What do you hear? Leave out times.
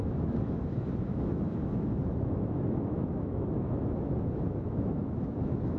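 Wind buffeting the microphone on an open seashore: a loud, steady low rumble that does not let up.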